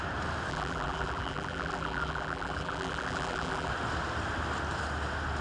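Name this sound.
water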